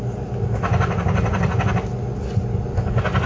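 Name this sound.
coin scratching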